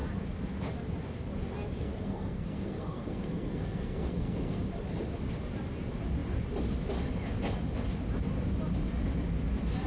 Ambiente Tren | Oil Train ambience
Ambiente desde la perspectiva interior. Se pueden escuchar voces de Argentina cuando el tren se detiene en la estación. Voices from Argentina can be heard as the train pulls into the station.
ambience, ambiente, tone, train, tren